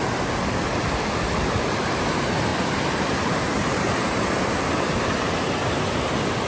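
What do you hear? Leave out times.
Fast whitewater creek rushing through a rocky canyon.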